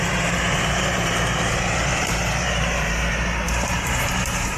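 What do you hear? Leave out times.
2009 Mitsubishi L200 Triton pickup's engine working hard under load as it climbs a steep, rough forest slope.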